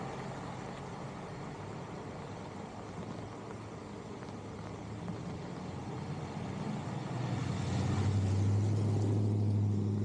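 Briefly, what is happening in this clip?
Steady hiss of rain and water on a flooded street, with a few knocks.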